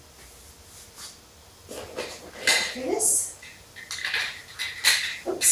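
Light clinks and rustles of objects being handled in a cardboard box, starting about one and a half seconds in, with a short rising voice-like sound about two and a half seconds in.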